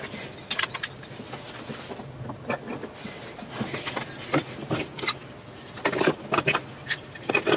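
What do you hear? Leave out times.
Small metal utensils and a tin baking tray being set down on a miniature wooden countertop.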